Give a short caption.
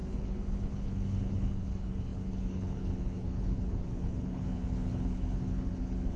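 Fiat Ducato motorhome engine heard from inside the cab, driven hard at speed with a steady drone.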